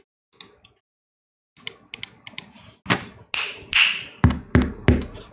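Mechanical keyboard clicking and knocking as it is handled and a few keys are struck: scattered light clicks, a short swish about three and a half seconds in, then three deeper thuds near the end.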